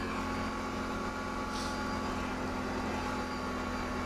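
Can-Am Outlander 1000 ATV's V-twin engine, fitted with an RJWC dual exhaust, running at steady revs while riding.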